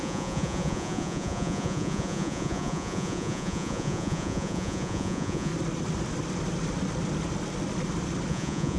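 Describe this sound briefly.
Shallow mountain stream rushing over rocks: a steady water rush.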